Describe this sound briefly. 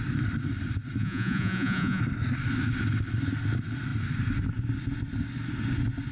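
Dog sled runners sliding over a packed snow trail, a steady loud rumble and hiss carried up through the sled frame, with some wind on the microphone.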